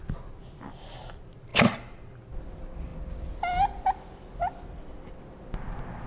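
A small dog whining in short, high, rising cries, three of them between about three and a half and four and a half seconds in. A single loud sharp noise comes about one and a half seconds in.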